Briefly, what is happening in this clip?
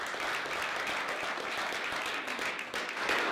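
Audience applauding.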